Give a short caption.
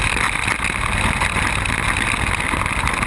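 Quad bike running over rough ground, heard close up from a camera mounted on the bike: engine and tyre noise.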